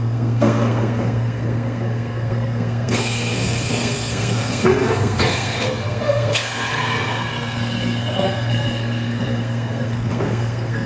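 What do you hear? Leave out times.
Semi-automatic PET blow-moulding machine for 5-gallon bottles running a cycle over a steady low hum.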